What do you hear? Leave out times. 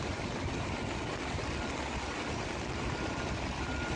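Wind buffeting the microphone over steady rain hiss on wet pavement, with a low rumble of traffic.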